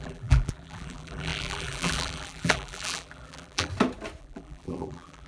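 Footsteps and handling of a front door as it is opened: a few separate knocks and thumps, the strongest just under half a second in, with a stretch of rustling noise about one and a half to two and a half seconds in.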